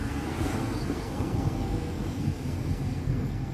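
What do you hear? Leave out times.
Car driving, heard from inside the cabin: a steady low engine and road rumble.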